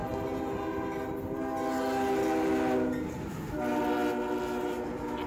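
Lead CSX ES40DC locomotive sounding a long, loud multi-note air horn chord as it passes close, over the low rumble and wheel clatter of the train. About halfway through the horn dips briefly and comes back slightly lower in pitch as the locomotive goes by.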